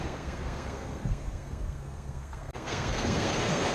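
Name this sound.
surf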